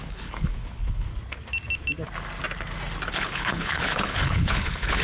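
Mountain bike setting off down a rocky dirt trail: tyres crunching over stones and the chain and frame rattling. The clatter gets denser and louder about two seconds in.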